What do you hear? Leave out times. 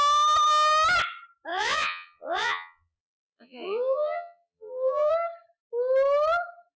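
A young girl's wordless, loud vocal calls.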